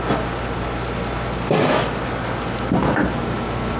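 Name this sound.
knocking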